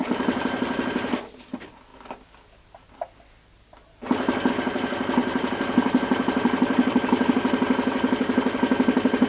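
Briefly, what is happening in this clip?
Home sewing machine stitching free-motion embroidery, its motor humming steadily under dense rapid needle strokes.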